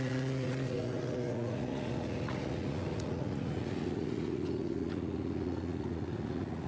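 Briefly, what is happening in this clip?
Car engines running close by with a steady low drone.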